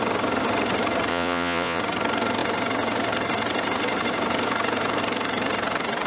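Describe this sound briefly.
Harbin Z-9 naval helicopter hovering: the steady noise of its rotor and twin turboshaft engines, with a thin high whine running through it.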